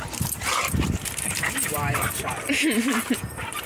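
Excited pit bull whining in short, wavering bursts about two to three seconds in while jumping up on a person, over low rustling and bumps from the dog being held.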